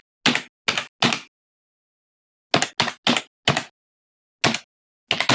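Typing on a computer keyboard: about a dozen sharp key clicks in uneven groups. Four come near the start and four in the middle, then a single click and a quick run of four near the end.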